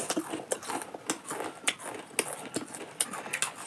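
People chewing and crunching jhaalmuri, spiced puffed rice, with many small crisp crackles at an uneven rhythm.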